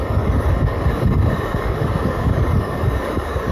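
Camp stove burner running steadily under a pot of water, with wind gusting against the microphone in low, uneven rumbles.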